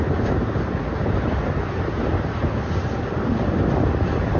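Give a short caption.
Wind buffeting the microphone over open water.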